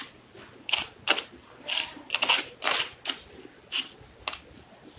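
White plastic spoon scooping and scraping loose, gritty potting mix of garden soil, carbonized rice hull and vermicast: about nine short crisp scrapes, one after another.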